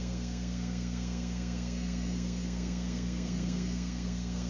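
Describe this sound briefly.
Aquarium air pump running with a steady electrical hum, driving the sponge filters, with a faint hiss of air over it.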